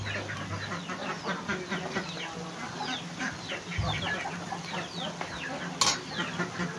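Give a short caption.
Chicks cheeping without a break: many short, high chirps, each falling in pitch.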